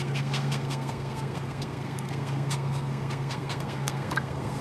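A dehydrated puppy lapping water from a plastic bowl: a quick, irregular run of small wet clicks. A steady low hum runs underneath.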